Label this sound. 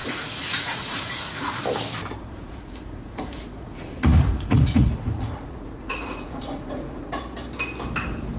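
sugar candy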